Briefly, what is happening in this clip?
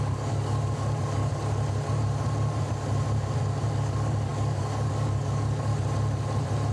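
Mk3 VW Golf's converted 24-valve VR6 engine idling steadily, heard over the open engine bay, with an even low note that never rises or falls.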